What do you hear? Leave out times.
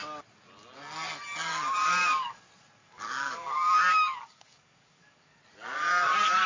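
Swans calling.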